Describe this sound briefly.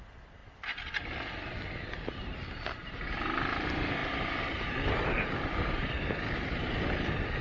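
Bajaj Avenger 220's single-cylinder motorcycle engine running as the bike rides over a loose, rocky gravel track, with a steady rumbling noise on the microphone.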